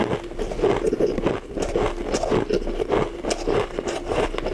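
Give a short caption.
Soft powdery ice being bitten and chewed, a continuous run of dense crunching and crackling, with hands scraping and squeezing the ice in a metal bowl.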